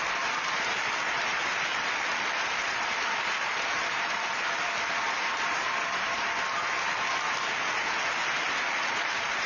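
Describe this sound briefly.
Large concert-hall audience applauding steadily.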